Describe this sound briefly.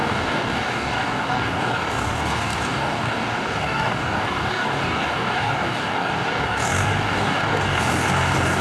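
Heavy diesel tractor engine running steadily.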